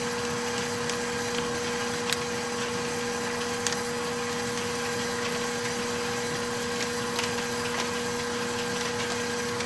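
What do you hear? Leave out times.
Steady low hum of running kitchen machinery, holding two constant tones throughout.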